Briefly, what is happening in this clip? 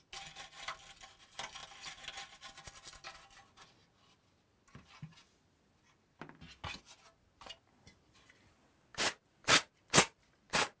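Stiff bristle brush scrubbing caked dust and dirt out of a PS4's plastic bottom shell in irregular scratchy strokes.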